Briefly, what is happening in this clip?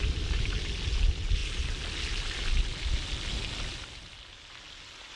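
Small mullet frying in hot oil in a plow-disc pan over a wood fire.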